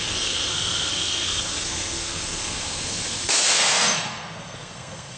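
A single shot from a Bushmaster AR-15 rifle about three and a half seconds in: a sudden sharp report that rings out and fades over about a second.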